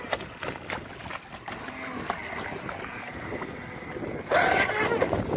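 Gusty wind buffeting the microphone over choppy water, with a small electric RC speedboat running on the lake. About four and a half seconds in, a sudden louder rush of water with a brief whine lasts under a second.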